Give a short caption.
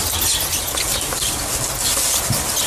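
Chickens clucking and small birds chirping now and then, over dry straw rustling with many short crackles.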